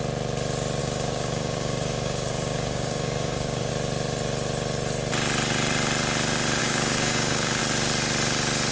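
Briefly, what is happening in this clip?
Small petrol engine of a portable water pump running steadily while pumping water.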